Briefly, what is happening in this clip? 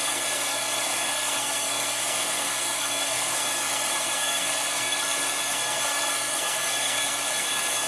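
Electric blower fan running steadily, drawing smoke through a wood gasifier that has just been lit and pushing it out of the flare pipe.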